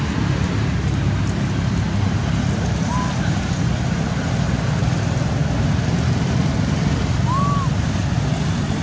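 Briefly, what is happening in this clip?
Steady rushing outdoor background noise, heaviest in the low range.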